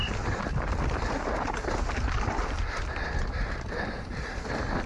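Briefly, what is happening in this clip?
Mountain bike riding down a dirt trail: tyres on dirt and rocks and the bike rattling, with wind on the microphone.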